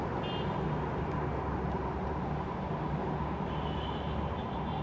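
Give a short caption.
A siren holding a steady tone.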